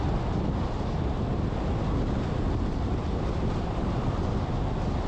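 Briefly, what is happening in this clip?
Steady road noise of a car driving along a highway: tyre rumble and wind rushing over the microphone, unchanging throughout.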